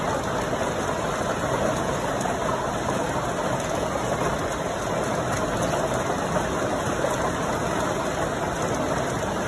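Hailstorm with heavy rain: a dense, steady roar of hailstones and rain pelting the ground and surfaces, with faint fine ticking.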